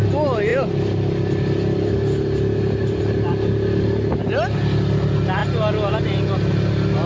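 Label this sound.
ATV engine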